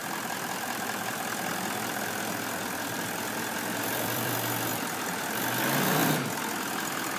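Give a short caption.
A few faint clicks.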